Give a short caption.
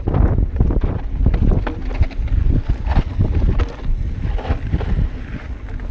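Wind buffeting the camera's microphone as a full-suspension 29er mountain bike rides a dirt trail, with many knocks and rattles from the bike over bumps.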